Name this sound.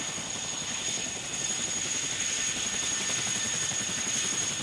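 helicopter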